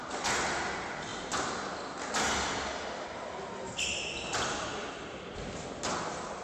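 Squash rally: sharp cracks of the ball off the rackets and court walls about once a second, each ringing on in the large hall.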